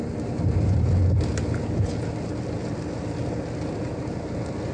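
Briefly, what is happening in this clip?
Car cabin noise while driving in heavy rain: a steady low rumble of tyres on the wet road.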